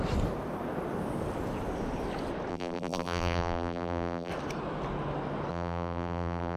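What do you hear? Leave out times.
Wind on the microphone over the steady wash of shallow surf water, with a few scattered faint clicks and knocks.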